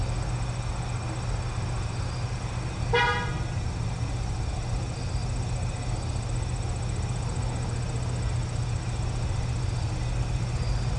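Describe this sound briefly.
A steady low hum.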